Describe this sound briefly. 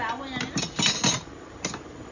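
Kitchen utensils and containers clinking and clattering as they are handled and packed, in a few sharp clatters with short gaps between.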